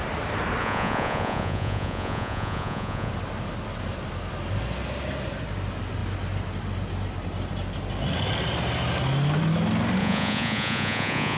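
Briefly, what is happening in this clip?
Vintage Cadillac Eldorado's V8 engine running at low speed close by.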